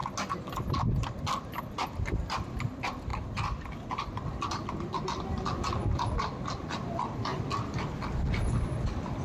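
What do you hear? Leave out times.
Steel-shod hooves of a pair of carriage horses clip-clopping on a paved street as a horse-drawn fiaker passes close by.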